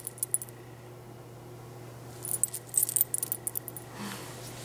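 Metal ID tags on a Jack Russell terrier's collar jingling as the dog moves: a short burst right at the start, then a longer run of jingles for about a second and a half in the middle.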